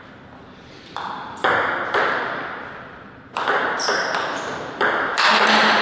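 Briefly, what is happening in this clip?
Table tennis rallies: the plastic ball clicking sharply on the table and off the paddles in quick exchanges, in several rallies with short lulls between points.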